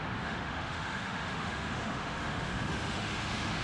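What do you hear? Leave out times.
Fire truck's heavy engine running.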